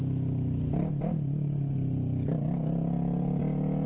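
Yamaha MT-03's parallel-twin engine running through a straight-piped exhaust with no silencer, as the bike rides along at a steady pace. Its pitch wavers briefly about a second in and again a little past halfway.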